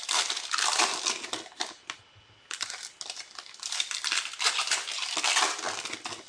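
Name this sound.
card pack wrapper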